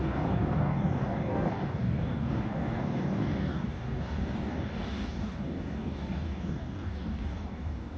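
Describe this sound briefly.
Jet airliner engines running on the airfield, a Boeing 777 freighter among them.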